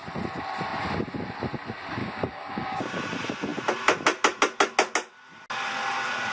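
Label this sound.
hammer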